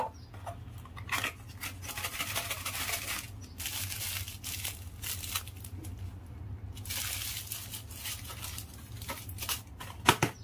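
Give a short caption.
Thin plastic packet of snap-pop crackers crinkling and rustling as it is handled in the hand, with some tearing-like rustle.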